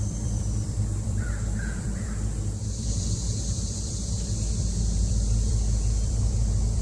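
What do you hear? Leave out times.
Crows cawing in runs of short repeated calls.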